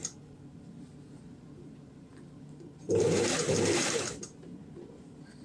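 Table-mounted industrial sewing machine stitching in short runs: a brief burst at the very start, then a run of about a second and a half about two and a half seconds in, with quiet between.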